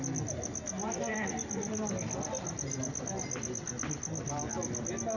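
Crickets chirping: a steady, high-pitched pulsing trill at about eight or nine pulses a second, over faint voices in the background.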